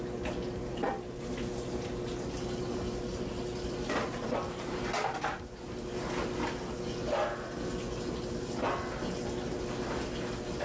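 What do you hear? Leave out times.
Kitchen faucet running steadily into a stainless steel sink while dishes are washed, with scattered clinks and knocks of dishes in the sink, about seven of them.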